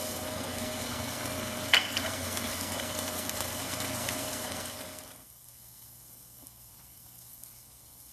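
Chopped peppers and cherry tomatoes sizzling in a frying pan as they are stirred with a wooden spoon, with one sharp knock about one and a half seconds in. The sizzle cuts off about five seconds in, leaving only a much quieter background.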